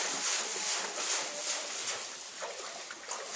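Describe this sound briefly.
Shallow water splashing and sloshing as a wicker basket of netted fish is dipped and rinsed and the fish are sorted by hand: a continuous run of small, irregular splashes.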